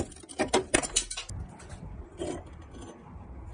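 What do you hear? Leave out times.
Rusty sheet-steel toy truck parts being scraped, rubbed and knocked against a wooden floor as they are worked loose, with a bracket pulled off a rusty pin.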